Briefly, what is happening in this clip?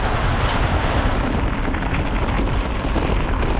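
Wind buffeting the microphone of a camera riding along on a moving bicycle.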